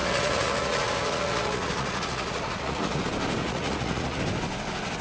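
Steam train running along the railway below, a continuous rumbling noise, with a steady held tone that fades out about one and a half seconds in.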